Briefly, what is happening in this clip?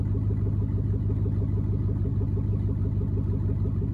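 2003 Chevrolet Silverado 1500 engine cold-starting through a DynoMax Race Bullet mini muffler.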